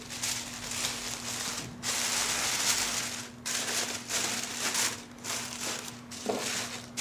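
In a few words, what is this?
wrapping paper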